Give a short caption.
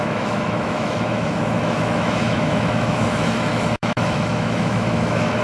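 John Deere combine harvester running while cutting grain: a steady engine drone mixed with the noise of the threshing machinery, with a couple of low hum tones.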